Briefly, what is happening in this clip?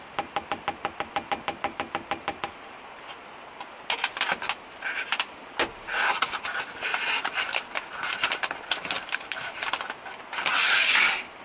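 Clinks, knocks and rustles of making a hot drink at a small counter: a kettle handled on the stove top, powder poured from a packet into a ceramic mug.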